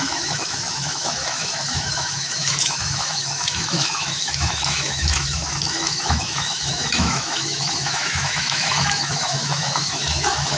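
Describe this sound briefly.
Pot of pork and corn soup boiling, a steady bubbling with a constant low hum under it. A few sharp clicks are scattered through.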